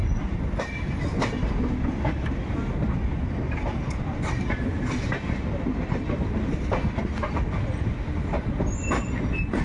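Passenger train running on the track: a steady rumble with irregular clicking and clattering of wheels over rail joints. A short steady tone sounds near the end.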